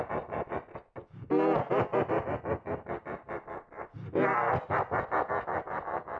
Sound effects > Human sounds and actions
Evil Laugh
My laughter with a bit of editing to make it sound more menacing.
evil, laugh, laughing, laughter, villain